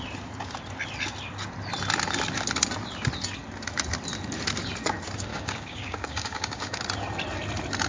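Domestic ducks feeding together from a metal bowl: their bills click and dabble rapidly and irregularly in the food, with some quacking.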